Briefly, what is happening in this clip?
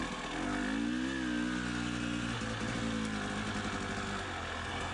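Enduro dirt bike engine running at low speed, heard from the rider's seat. Its pitch rises and falls as the throttle is worked.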